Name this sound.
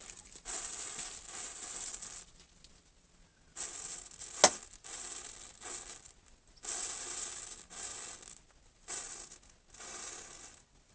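matchsticks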